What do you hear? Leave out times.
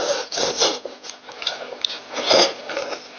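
A person biting and chewing braised lamb leg meat off the bone, in irregular short bursts.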